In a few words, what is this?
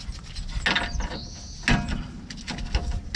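ratchet wrench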